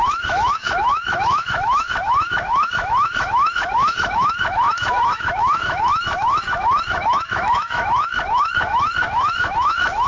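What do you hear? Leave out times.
Emergency vehicle siren in a fast yelp.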